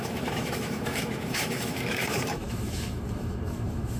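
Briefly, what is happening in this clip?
Handling noise as small objects and papers are moved about on a countertop: soft scrapes and light taps.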